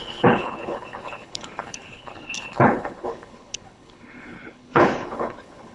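Fireworks and firecrackers going off: four sharp bangs, each trailing away, with smaller pops between them and a thin high whistle that falls slightly and stops about two and a half seconds in.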